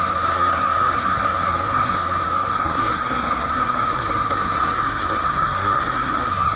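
Miyako electric countertop blender running steadily, its motor giving a constant high-pitched whine as it purees a thick spice paste.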